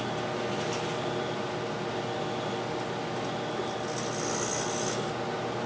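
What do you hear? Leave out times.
Kenmore microwave oven running.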